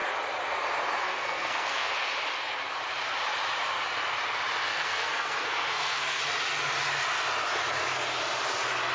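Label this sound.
airliner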